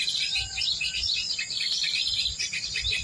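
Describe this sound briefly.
Small songbirds chirping and calling.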